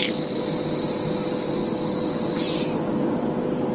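An e-cigarette firing as a puff is drawn through it: a steady high hiss lasting nearly three seconds that cuts off suddenly.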